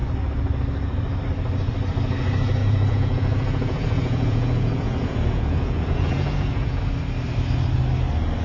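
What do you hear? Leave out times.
Motor vehicles of a cycle race convoy driving up the hill past the spectators one after another. Their engines run continuously, swelling and fading as each one goes by.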